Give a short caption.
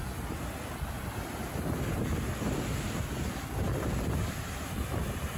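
Waterfall in full flow, a steady rush of falling water, with wind buffeting the microphone in uneven low gusts.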